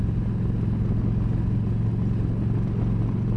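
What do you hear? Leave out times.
Yamaha V Star 1300's V-twin engine running steadily at cruising speed, heard from the rider's seat over steady road noise.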